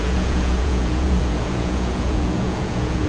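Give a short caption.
A boat's engine running with a steady low hum.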